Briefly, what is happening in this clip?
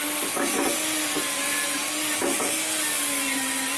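Angle grinder grinding the steel cooling-fan blades of an electric motor armature: a steady hissing grind of abrasive disc on metal, in several separate passes.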